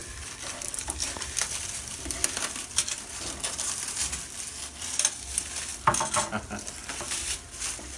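Plastic stretch wrap and packing plastic crinkling and crackling as they are peeled and pulled off, an irregular run of crackles with a louder rustle about six seconds in.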